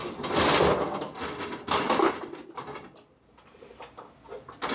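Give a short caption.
Foosball game in play: metal rods sliding and spinning, the plastic players and ball clacking against the wooden table.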